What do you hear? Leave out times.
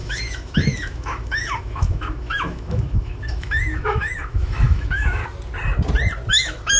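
A litter of newborn puppies crying.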